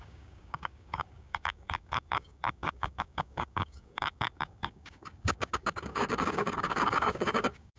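Round rasp scraping the end of a wooden katana handle in short, quick strokes, about four a second. The strokes give way to a faster, continuous scraping near the end.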